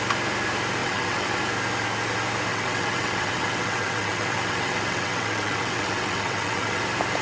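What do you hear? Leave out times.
2002 Pontiac Grand Prix GT's 3800 Series II 3.8-litre V6 idling steadily just under 1000 rpm, heard from inside the cabin, with a low hum over a hiss.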